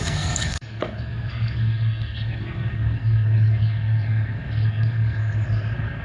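Outdoor ambience: a steady low hum with faint bird chirps, and one sharp knock about a second in.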